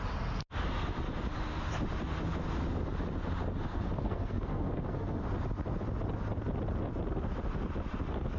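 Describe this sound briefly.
Road noise from a vehicle driving through city traffic.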